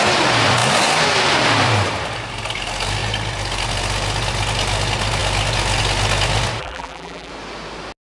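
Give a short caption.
The 1966 Ford Mustang's 302 Windsor small-block V8 runs through its dual exhaust and is blipped through several revs.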